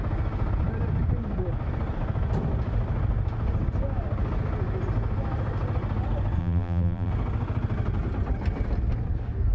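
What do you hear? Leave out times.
City street ambience: a steady low rumble of traffic, with faint, indistinct voices of passersby now and then.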